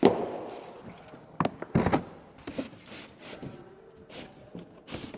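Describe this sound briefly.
Scraping and rubbing as the shipping packaging of a new aircraft propeller is opened, with scattered knocks and bumps.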